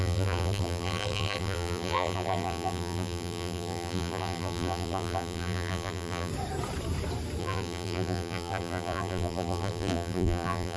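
Chickens clucking now and then, with a few sharp knocks, one about a second in and one near the end.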